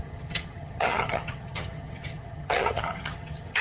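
Small hard pinball playfield parts clicking and clattering as they are handled and set down by hand, in three short clatters with lighter ticks between.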